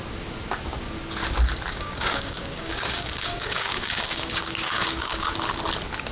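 Foil wrapper of a 2012 Bowman Jumbo baseball card pack being torn open and crinkled by hand: a dense run of crackles starting about one and a half seconds in and stopping shortly before the end.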